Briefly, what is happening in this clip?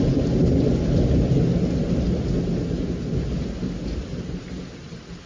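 Low rolling thunder over rain from a storm soundtrack.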